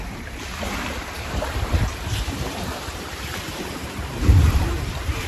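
Wind buffeting the microphone in uneven low gusts, heaviest about four seconds in, over small waves lapping at a pebble shore.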